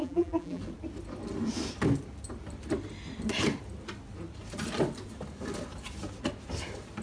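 Wrapping paper and tissue paper crinkling and tearing as a present is unwrapped and its cardboard box opened, in irregular crackles with a few light knocks.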